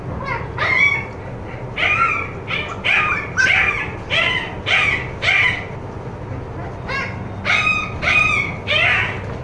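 Siberian husky puppy yipping and whining: more than a dozen short, high-pitched cries in quick succession, with a brief break a little past halfway.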